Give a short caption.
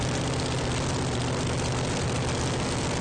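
A supercharged drag car's engine accelerating hard.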